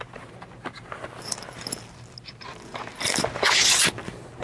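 A record's paper inner sleeve sliding out of a cardboard gatefold LP jacket: a couple of faint clicks, then a brief scraping rustle about three seconds in.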